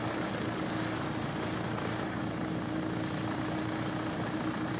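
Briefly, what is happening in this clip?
Airbus A330's jet engines running on the ground.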